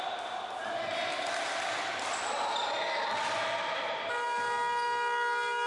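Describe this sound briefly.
A basketball bouncing on a gym floor.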